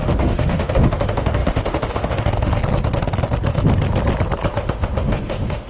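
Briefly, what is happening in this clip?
Mountain bike rattling and clattering as it rolls down a stone-paved path and steps.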